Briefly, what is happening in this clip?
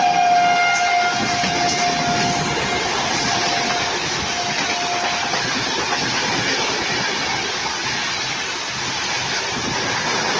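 An express train passing close on the next track.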